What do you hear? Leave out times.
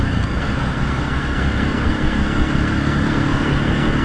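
ATV engine running under way, its note dropping and climbing again a few times as the throttle changes.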